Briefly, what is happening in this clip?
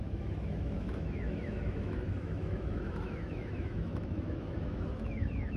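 Steady low rumble of a moving road vehicle.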